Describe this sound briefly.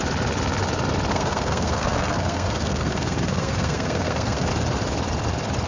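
Airbus A220-300 jetliner's Pratt & Whitney PW1500G geared turbofan engines running at taxi power, a steady jet rumble and hiss as the aircraft rolls along the apron.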